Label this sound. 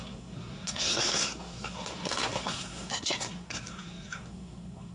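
chewing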